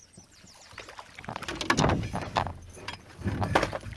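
Water splashing at the surface in two bursts, about halfway through and again near the end, as a topwater bass lure is worked across the water and a largemouth bass takes it.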